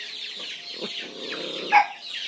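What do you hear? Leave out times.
A flock of chickens in an agitated racket.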